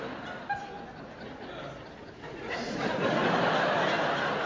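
Audience laughing, easing off about a second in and swelling again about three seconds in.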